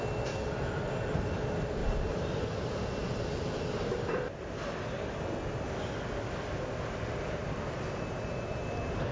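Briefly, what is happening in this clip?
Car assembly plant machinery running.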